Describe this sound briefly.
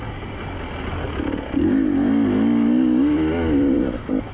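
A KTM 300 EXC two-stroke single-cylinder enduro engine being ridden on a trail, its note rising and falling as the throttle is opened and closed, with frequent short dips where the throttle is shut.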